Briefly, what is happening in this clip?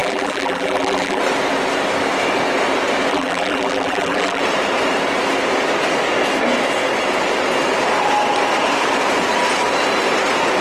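Corail passenger coaches of an Intercités train rolling past at low speed, with wheel clacks over the rail joints at uneven intervals.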